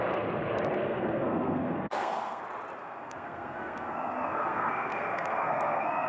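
F-35 fighter's F135 jet engine: a loud, rough jet rumble that breaks off suddenly about one and a half seconds in, then a quieter jet sound with a high whine that wavers slowly in pitch as the aircraft flies by with its gear down.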